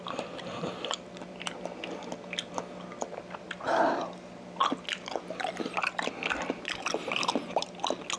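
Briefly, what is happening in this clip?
Close-miked chewing of raw rockfish sashimi, with a steady run of small mouth clicks throughout.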